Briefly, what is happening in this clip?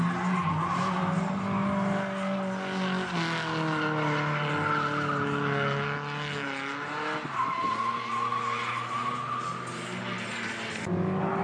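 Nissan S-chassis drift car sliding: the engine revs high and bounces up and down with the throttle while the rear tyres squeal and skid.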